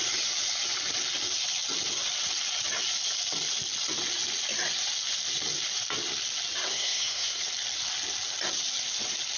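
Chicken pieces, potatoes and tomatoes sizzling in hot oil in a steel kadhai, stirred with a metal spatula that clicks and scrapes against the pan now and then.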